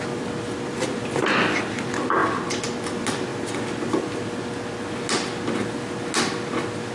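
About half a dozen sharp metallic clicks and clinks from a screwdriver working the hose clamps on fuel-line samples, the loudest about a second in, over a faint steady hum.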